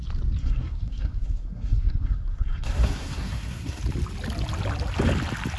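Wet fine-mesh fishing net rustling as it is lifted and gathered by hand, with water trickling and dripping from it, over a steady low rumble. About three seconds in, the background changes abruptly to a brighter hiss.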